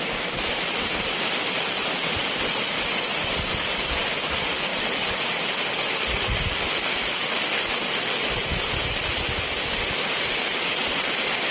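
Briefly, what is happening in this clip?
Steady heavy rain falling, an even, unbroken hiss.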